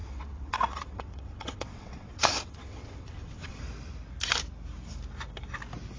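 Light clicks and knocks as a plastic isolator enclosure is handled and held against a brick wall, with a cordless driver's long bit pushed through it. Two short, louder bursts come about two and a half and four and a half seconds in.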